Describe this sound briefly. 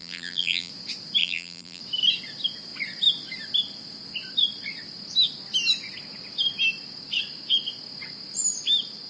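Crickets trilling steadily at a high pitch, with many short bird chirps and calls over them throughout.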